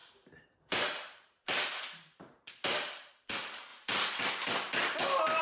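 BB gun firing: a few single shots about a second apart, then a rapid string of shots, about three a second, from about three and a half seconds in.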